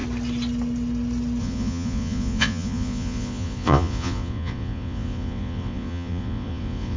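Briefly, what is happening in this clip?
Snow peas frying in a nonstick pan, with a soft sizzle over a steady hum.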